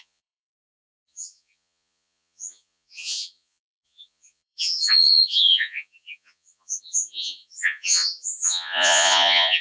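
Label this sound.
pet bird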